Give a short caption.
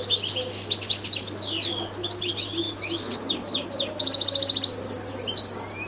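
European goldfinch singing.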